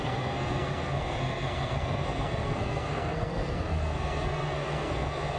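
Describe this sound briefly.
Multirotor drone's electric motors and propellers whining steadily, the pitch wavering up and down as the throttle changes in flight.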